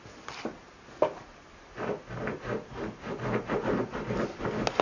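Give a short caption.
Cardboard box being handled by hands.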